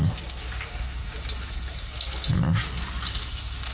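Saltfish fritters frying in oil in a cast-iron skillet: a faint, steady sizzle with a few small crackles.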